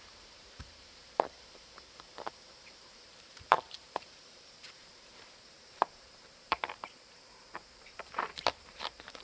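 Loose rocks clacking and scraping against one another as they are set by hand into a ring on dirt: irregular sharp knocks, scattered at first and coming several a second near the end. A steady high insect buzz runs underneath.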